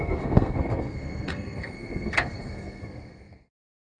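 Steel access door at the base of a wind turbine tower being unlatched and opened, with two sharp metallic clicks over a steady low rumble. The sound fades out near the end.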